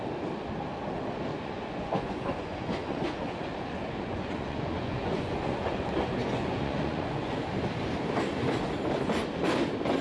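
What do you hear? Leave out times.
Passenger train coaches rolling over the points and rail joints at a station throat, the wheels clattering in clusters of sharp clicks over steady rolling noise.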